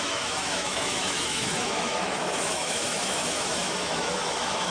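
Steady whirring machine noise from a large CNC router as its gantry travels along the table on its rack-and-pinion drive.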